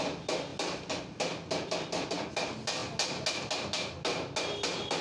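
A 10 mm socket wrench tightening a carburettor manifold bolt on a Honda Activa scooter, giving a run of sharp metal clicks, about four a second.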